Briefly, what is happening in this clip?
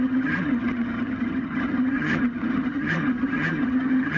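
Racing vehicle travelling along a road at steady speed, heard on board.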